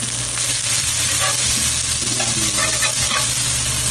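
Freshly ground beef patties sizzling steadily on a hot cast-iron griddle, with a few short scrapes of a metal spatula on the griddle as a patty is lifted and flipped.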